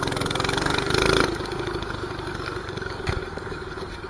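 Mini bike's 212 cc single-cylinder four-stroke engine with an aftermarket pipe, revving up under throttle, then dropping back to a quieter run when the throttle is let off about a second in.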